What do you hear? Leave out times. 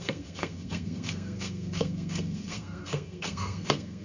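Chef's knife chopping garlic cloves on a wooden cutting board.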